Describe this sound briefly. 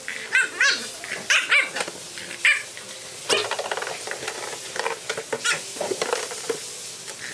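Empty plastic PET bottle crinkling and crackling as a French bulldog puppy noses, bites and shoves it about.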